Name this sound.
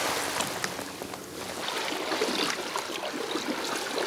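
water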